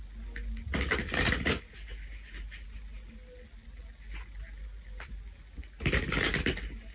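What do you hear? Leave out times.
A deck of oracle cards being shuffled and handled: light clicks and rustles throughout.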